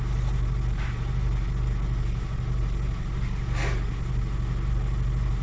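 Honda Accord engine idling steadily, heard from inside the cabin; the engine has a camshaft position sensor 'B' no-signal fault (P0365).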